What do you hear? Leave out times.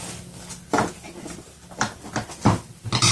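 Plastic clicks and knocks as the see-through bag door of a Hoover WindTunnel Supreme upright vacuum is worked back into place.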